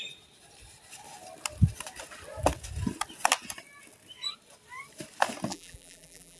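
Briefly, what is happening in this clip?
Lumps of dry mud crunching and crumbling in bare hands, with gritty dirt sifting and pouring into a plastic tub. The crunches come irregularly.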